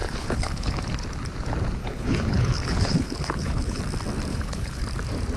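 Wind rumbling on the camera microphone, with scattered small ticks and taps from the kayak and fishing gear.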